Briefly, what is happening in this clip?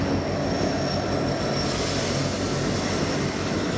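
CN diesel freight locomotive passing close by.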